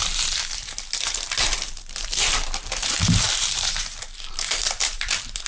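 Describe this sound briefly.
Trading-card pack wrappers from 2021 Donruss Baseball hobby packs crinkling and tearing as packs are ripped open.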